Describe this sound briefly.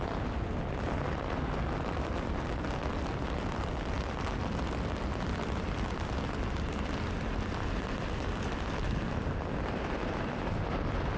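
Steady rain pattering on an umbrella held overhead, over the hiss of a wet city street.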